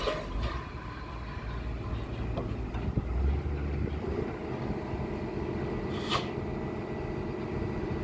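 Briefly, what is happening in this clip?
Pile-driving rig's engine running steadily.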